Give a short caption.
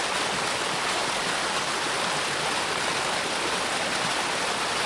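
Mountain stream water falling and splashing over rocks into a pool, a steady rush with no breaks.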